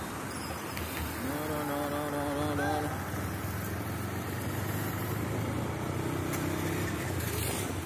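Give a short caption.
Steady engine and road noise from a vehicle riding along a city street, with wind buffeting the microphone.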